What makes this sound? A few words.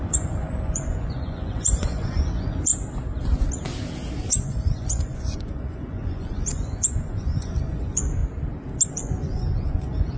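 cardinal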